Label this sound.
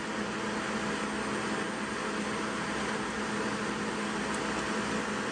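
jet engine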